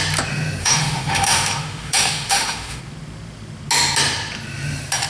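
Torque wrench working the flywheel bolts, ratcheting and clicking up to 94 ft-lb: sharp metallic clicks in short clusters with brief pauses between them.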